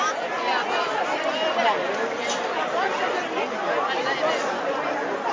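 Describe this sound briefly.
Many people talking at once, a steady babble of overlapping voices from spectators at a football game.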